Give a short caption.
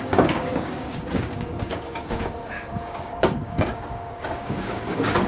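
Cadillac 4.9-litre V8 idling steadily on a cold start.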